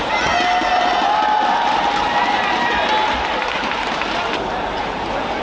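Badminton rally: sharp shuttlecock hits and squeaks of players' shoes on the court, over steady arena crowd noise.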